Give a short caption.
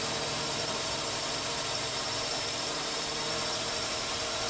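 Multirotor camera drone's electric motors and propellers running in flight: a steady high whine over a hiss.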